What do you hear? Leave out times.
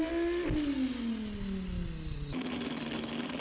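Mouth-made imitation of a twin-turbo Audi R8 accelerating: the voice climbs in pitch in steps like gear changes, with a high falling turbo-like hiss.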